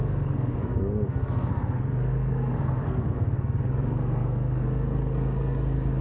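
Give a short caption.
Vespa scooter engine running while riding, a steady engine note with road noise.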